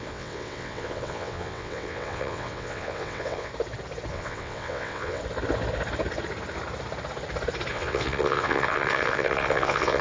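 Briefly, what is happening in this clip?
Helicopter hovering at a distance, its rotor blades chopping steadily.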